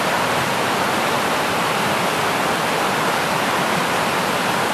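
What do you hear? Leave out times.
Shallow river running over a rocky bed, a steady even rush of water.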